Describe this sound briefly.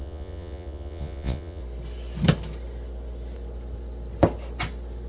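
A handful of separate knocks and taps as a shallot and a chef's knife are handled on a plastic cutting board and laminate counter.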